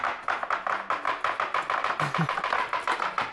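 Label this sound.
knife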